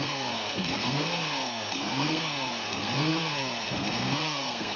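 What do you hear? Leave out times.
Husqvarna 142 two-stroke chainsaw cutting slab wood into short firewood pieces.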